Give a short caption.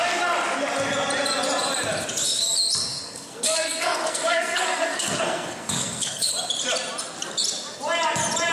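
Basketball bouncing on a hardwood gym floor during play, with voices calling out through much of it, echoing in a large hall.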